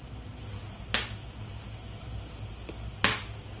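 Two sharp snap-like clicks about two seconds apart, over a low steady hum.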